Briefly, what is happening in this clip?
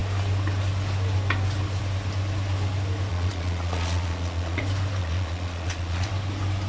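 Chicken caldereta boiling in a stainless steel pan while a wooden spatula stirs it, giving a few light scrapes and clicks, over a steady low hum.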